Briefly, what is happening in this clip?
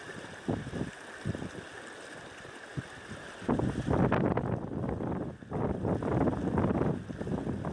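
Wind buffeting the phone's microphone over the steady rush of a fast, shallow river.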